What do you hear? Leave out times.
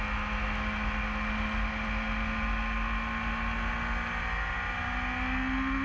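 BMW S1000RR's inline-four engine running under load, heard from the bike itself at track speed, with wind rushing over the microphone.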